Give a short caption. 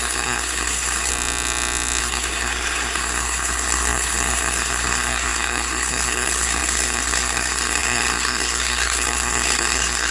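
AC TIG welding arc on 6061 aluminum pipe, a steady electric buzz, with the machine run near its 175-amp maximum on thick material. It grows gradually a little louder as the weld goes on.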